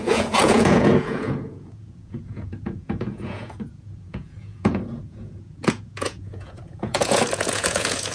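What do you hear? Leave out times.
Unboxing handling noise.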